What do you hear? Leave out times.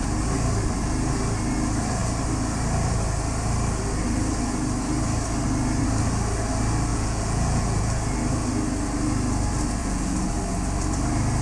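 Can-Am Defender HD10 side-by-side's V-twin engine running steadily as the vehicle drives along a dirt trail, its pitch wavering a little with the throttle.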